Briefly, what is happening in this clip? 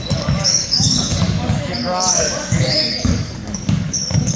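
Basketball game sounds in a gym: a basketball bouncing on the hardwood floor, sneakers squeaking and indistinct voices of players and spectators, all echoing in the large hall.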